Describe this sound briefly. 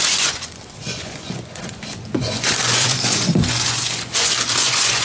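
Paper crinkling and rustling in several stretches as sheets of transfer paper and printed lettering are handled.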